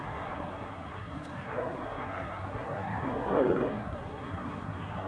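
Embraer 195LR airliner's twin GE CF34-10E turbofan engines during the climb-out after takeoff: a steady, wavering rushing noise that swells briefly a little past halfway, then eases.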